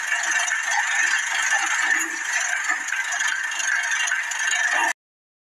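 Tractor engine running with rattling, heard as a harsh, hissy noise with no bass. It cuts off suddenly about four and a half seconds in, leaving silence.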